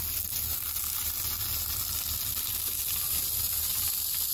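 Spectracide wasp-spray aerosol can releasing a continuous jet of insecticide with a steady hiss, growing a little louder near the end.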